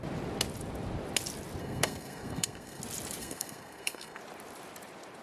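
Chopping wood sticks: about five sharp, separate chop strikes at an uneven pace, over a rustling background.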